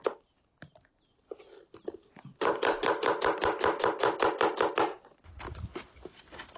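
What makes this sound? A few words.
knife chopping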